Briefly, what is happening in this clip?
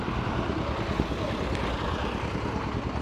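A vehicle's engine and road noise, running steadily while driving along a rough road.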